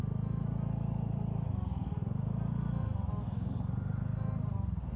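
Motorcycle engine running steadily under way, a low note with fast, even pulsing that eases slightly twice.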